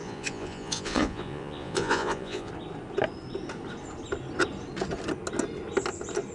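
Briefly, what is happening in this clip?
Scattered metallic clicks and taps from hands and pliers working the boot-lid latch mechanism of a Maruti Alto.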